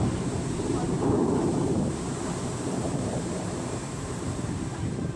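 Bellagio fountain show's tall water jets falling back into the lake as a rushing roar, loudest about a half to one and a half seconds in, then easing as the jets die down.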